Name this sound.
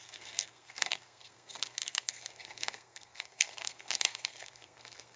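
plastic wrapper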